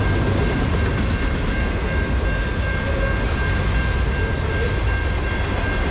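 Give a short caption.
Freight cars of the CN M306 train rolling past at a level crossing: a steady heavy rumble with sharp wheel clacks now and then. A level-crossing bell rings steadily over it.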